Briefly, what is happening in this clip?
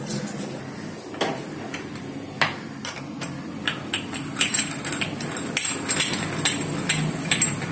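Brass chakli press being handled.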